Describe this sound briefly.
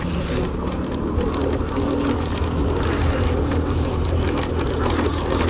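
Motorcycle engine running steadily while riding, with wind on the microphone.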